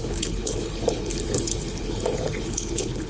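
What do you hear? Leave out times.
Kitchen faucet running a thin stream of water onto a plastic pasta server and into a stainless steel sink, with a few sharp ticks and drips scattered through it.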